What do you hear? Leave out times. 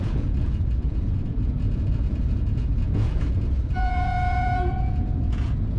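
Train running on the line, heard from inside the locomotive cab: a steady low rumble with occasional knocks from the wheels and track.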